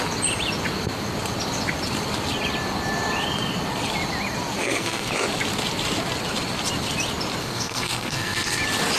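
Near-quiet outdoor ambience with a few faint, short chirps, broken by two brief scratchy rustles about five seconds in and a longer rustling, scraping stretch near the end, as of movement in loose sand and dry brush.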